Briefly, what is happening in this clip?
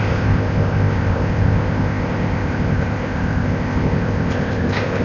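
Inside a bus under way.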